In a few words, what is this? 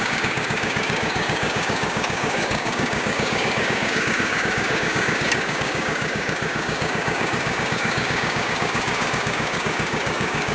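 tractor engine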